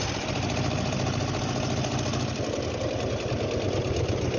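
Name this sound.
motorcycle engine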